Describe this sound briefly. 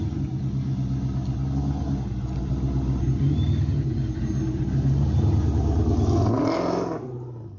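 Dodge Charger's engine rumbling at low revs as the car pulls away.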